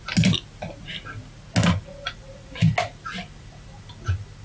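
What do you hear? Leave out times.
Computer mouse clicking.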